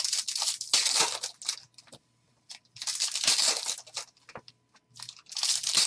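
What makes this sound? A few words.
foil wrapper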